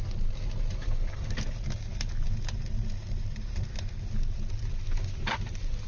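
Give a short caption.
Wood fire crackling in a small earthen hearth, with scattered sharp pops and clicks over a low steady rumble.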